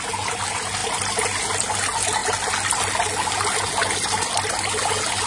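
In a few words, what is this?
water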